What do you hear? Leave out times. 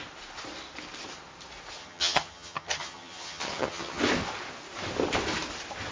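A large fringed area rug being unrolled and shifted across a tiled floor: irregular rustling, scraping and soft knocks.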